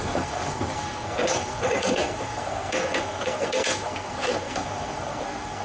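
Light metallic clicks and taps, in small clusters, as steel chuck keys are fitted into the jaw-screw sockets of an independent four-jaw lathe chuck, over a faint steady hum.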